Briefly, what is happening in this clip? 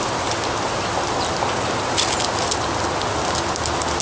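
Small finches feeding at a mesh thistle-seed sock.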